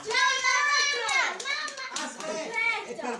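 A child speaking in a high voice, with a few faint clicks.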